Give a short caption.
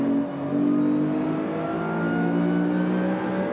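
BMW M3 V8 engine heard from inside the race-caged cabin while lapping at speed.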